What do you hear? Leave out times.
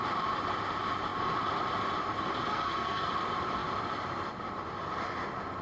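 Steady rush of wind on the microphone over the running engine of a Honda CBR600 F4i inline-four sportbike at cruising speed.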